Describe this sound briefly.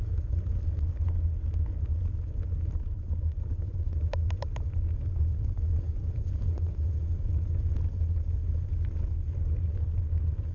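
Steady low rumble of a mountain bike rolling along a snowy trail: tyre and frame vibration picked up by a GoPro mounted on the bike.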